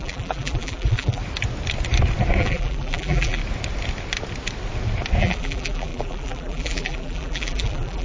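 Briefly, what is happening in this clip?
Underwater ambience over a shallow rocky seabed: a steady scatter of sharp clicks and crackles.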